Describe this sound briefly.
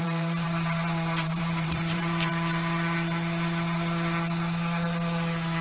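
Skil electric palm sander running steadily with 120-grit sandpaper, sanding Milliput epoxy putty flush on a wooden plaque: a loud, even motor hum at one constant pitch with a whine of overtones above it.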